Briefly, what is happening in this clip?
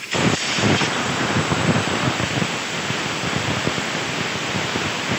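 Pressure cooker hissing steadily as steam escapes from its weighted valve.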